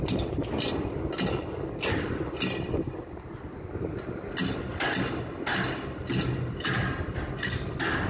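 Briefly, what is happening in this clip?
Construction-site hammering.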